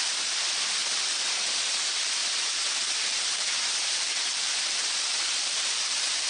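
Waterfall falling inside a cave: a loud, steady rush of water with no breaks.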